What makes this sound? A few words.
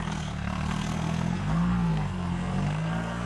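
car engine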